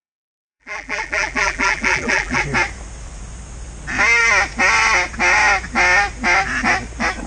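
Mallard quacking: a fast run of short quacks, then a string of louder, drawn-out quacks from about three and a half seconds in.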